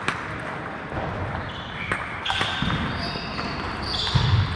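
Table-tennis balls clicking sharply on tables and bats, a few scattered clicks, over the echoing background noise of a large sports hall, with short high squeaks in the middle and near the end.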